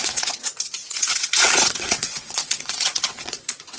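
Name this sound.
foil wrapper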